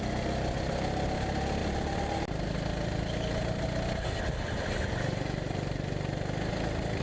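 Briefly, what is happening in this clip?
Go-kart engine heard from on board the kart, running hard through a lap.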